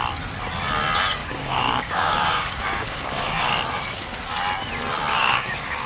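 A herd of wildebeest calling, one call after another about once a second, with calls from several animals overlapping.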